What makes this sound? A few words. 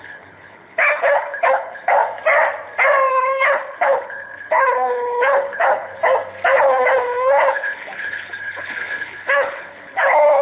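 dog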